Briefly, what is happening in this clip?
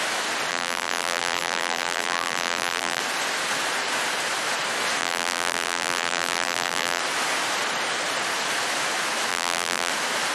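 Steady rain falling, an even hiss that never changes.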